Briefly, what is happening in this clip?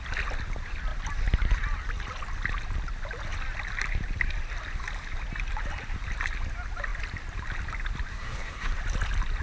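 River water lapping and splashing against a camera floating at the surface, with small irregular splashes over a steady low rumble.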